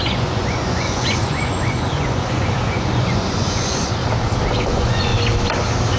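Outdoor background with small birds chirping in short runs, and a couple of sharp clicks near the end, from a hand wire crimper closing on a wire terminal.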